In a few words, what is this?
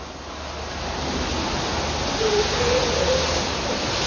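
workshop ambience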